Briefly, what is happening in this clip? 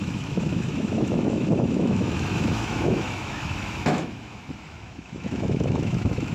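Six-wheel dump truck's diesel engine running.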